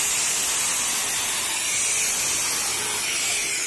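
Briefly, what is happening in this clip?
Angle grinder with a sanding pad and a worn, reused sandpaper disc sanding old paint off a wooden panel.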